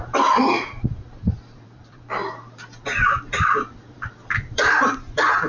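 Several short bursts of coughing and throat clearing from a person in a small room, the loudest about half a second in and near the end, over a steady low hum.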